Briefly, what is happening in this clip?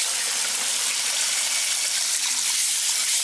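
Tap water gushing steadily into a large basin of water, with splashing as blocks of meju (dried fermented soybean bricks) are scrubbed with a plastic brush.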